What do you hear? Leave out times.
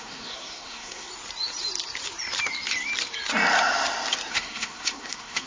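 Small sharp metallic clicks and ticks as a screwdriver works tight screws out of a Mul-T-Lock lock cylinder.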